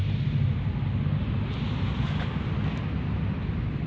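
Steady low hum with an even hiss over it, and a few faint clicks around the middle.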